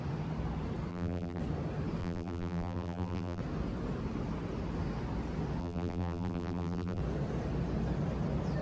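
Steady low hum and rumble of city background noise, with no single event standing out; it grows slightly louder toward the end.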